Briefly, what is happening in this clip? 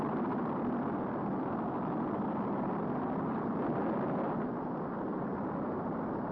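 Saturn V rocket's five F-1 engines firing at liftoff.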